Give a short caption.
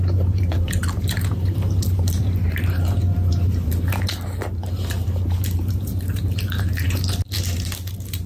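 Close-miked eating sounds: biting and chewing curried meat off the bone with rice eaten by hand, with wet squishes and mouth clicks. A steady low hum runs underneath.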